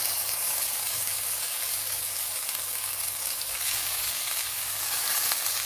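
Whole paste-coated fish and curry leaves frying in hot coconut oil in a frying pan, a steady sizzle.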